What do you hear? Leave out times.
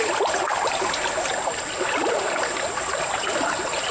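River water running over rocks, a steady rushing and trickling.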